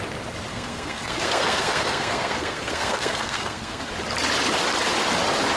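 Shallow water washing and rippling over a muddy shore, a steady rush without tones that swells twice, most strongly about four and a half seconds in.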